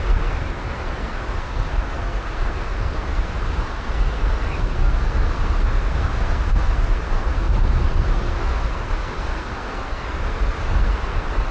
Soundscapes > Nature
A recording at the coast of Solway Firth estuary.
water, firth, estuary